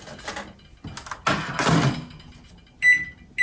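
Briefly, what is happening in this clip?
Plastic lid film crinkling as a microwaveable rice pack is peeled open.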